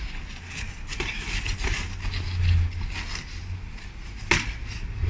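Two boxers sparring on grass: faint scuffs and taps of footwork and gloves over a low rumble, with one sharper smack about four seconds in.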